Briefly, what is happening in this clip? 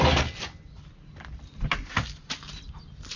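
Scattered knocks and clicks of things being handled.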